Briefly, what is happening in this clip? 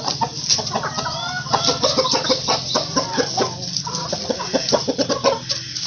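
A flock of free-range village chickens clucking and calling on and off.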